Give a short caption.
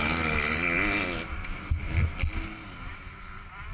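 Motocross dirt bike engine heard from on the bike, revving up and down as it is ridden round the track, the pitch climbing and dropping with throttle and gear changes.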